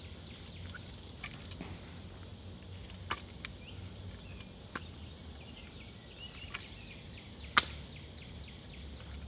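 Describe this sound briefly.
Scattered sharp slaps and clacks of gloved hands catching and handling a spinning drill rifle, about half a dozen.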